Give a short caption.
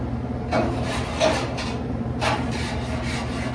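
Long-handled tool knocking and scraping against the steel vat of a deep fryer as it stirs up sediment from the bottom of the oil before draining.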